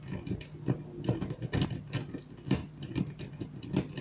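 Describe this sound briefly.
A 23-gauge Peterson Bogota rake worked in and out of a pin-tumbler lock cylinder under light tension: rapid, irregular metallic clicking as the rake strikes the pins.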